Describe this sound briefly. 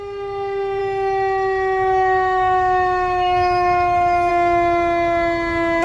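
Fire engine siren sounding as the truck drives slowly past: one long tone that slowly falls in pitch.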